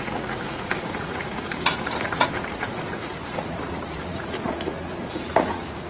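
Pea and makhana curry sizzling and bubbling in a nonstick pan just after hot water is added. A spatula stirs through it, with scattered scrapes and clicks against the pan.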